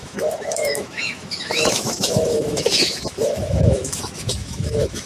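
Wild birds calling: a string of low, half-second calls repeated at uneven intervals, with thin high songbird chirps above them and a brief flurry of wing flaps about three seconds in as crows take off.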